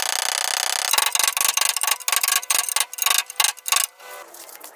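Ball-peen hammer rapidly tapping the metal collar at the joint of a shovel's handle and socket. The strikes run together at first, then come separately at about five a second and stop about four seconds in.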